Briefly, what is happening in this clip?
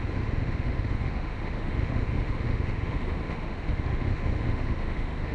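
A drone's electric motors heard from its onboard camera.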